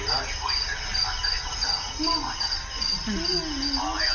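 Crickets chirping in a steady, even pulse of about three chirps a second, with low voices talking faintly underneath.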